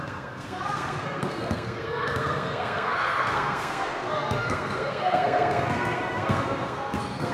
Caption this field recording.
Tech Note : Sony PCM-M10 internal microphones.